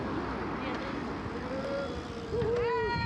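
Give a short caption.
Wind and road noise on a microphone moving with a group of cyclists.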